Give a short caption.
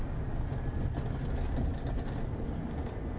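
Scania DC9 five-cylinder diesel engine of a bus heard from inside the passenger cabin, running steadily and loud under load on a climb, with small rattles from the interior.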